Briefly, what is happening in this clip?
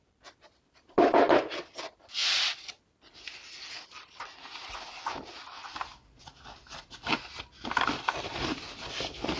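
Rustling and crinkling of a thin protective wrapping sleeve being handled and pulled off a keyboard, in irregular bursts.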